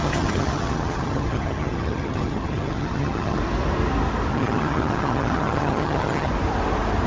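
Street traffic noise: cars going by on the road, a steady low rumble throughout.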